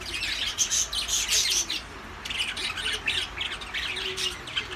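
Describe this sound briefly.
Birds chirping and squawking, with a few sharp clicks.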